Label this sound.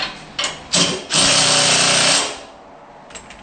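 power drill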